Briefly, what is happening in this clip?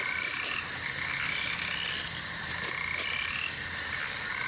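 Dense chorus of frogs croaking.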